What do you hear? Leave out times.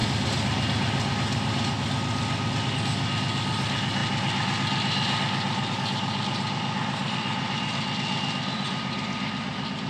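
A 2TE10V twin-section diesel locomotive's 10D100 two-stroke diesel engines running under load as it hauls a freight train away. The deep engine drone, with a steady higher whine above it, fades gradually.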